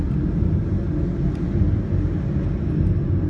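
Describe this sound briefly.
Steady low rumbling hum of running machinery.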